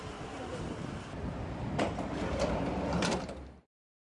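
ZapVan electric shuttle rolling up and stopping, with only a steady low noise from tyres and surroundings and no engine note. A sharp click about two seconds in, a short rattly clatter about a second later, then the sound cuts off abruptly.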